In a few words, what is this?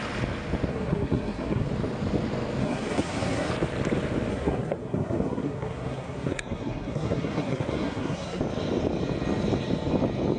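boat engine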